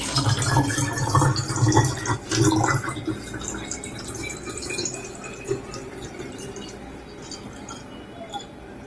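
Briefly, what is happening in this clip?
Water poured from a plastic mug into a plastic bottle, splashing as it fills.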